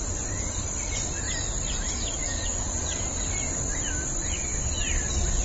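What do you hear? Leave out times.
Rural outdoor ambience.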